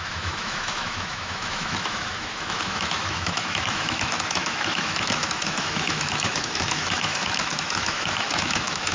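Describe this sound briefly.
HO-scale model trains rolling across a model truss bridge on KATO Unitrack: a steady rushing of small wheels with fast, dense clicking over the rail joints.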